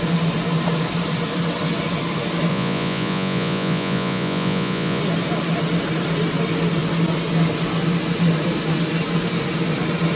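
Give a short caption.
Steam locomotive standing in steam: a steady hiss of escaping steam over a steady low hum.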